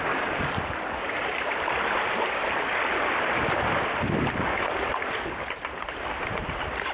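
Wind buffeting the microphone and sea water washing against concrete tetrapods, with a hooked threeline grunt splashing at the surface as it is netted. A low swell of wind or water comes about halfway through, then a run of light clicks near the end.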